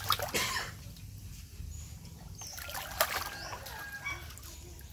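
Water splashing and sloshing in a plastic tub as a young monkey thrashes and paddles about in it, loudest in bursts near the start and about three seconds in.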